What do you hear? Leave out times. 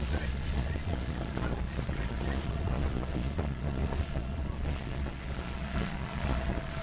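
Wind buffeting the microphone on a moving motorboat, with a steady low engine rumble underneath.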